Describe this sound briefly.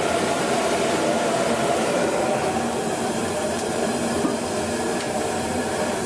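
Gas burner under a black steel wok, running with a steady rushing noise.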